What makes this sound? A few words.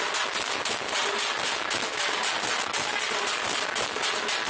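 drums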